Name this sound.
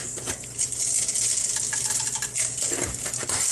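frying pan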